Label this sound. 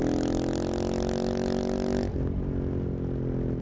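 motorcycle engine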